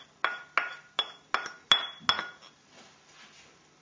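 A quick run of about eight sharp clinks of glass or crockery being struck, each ringing briefly, in the first two and a half seconds, then they stop.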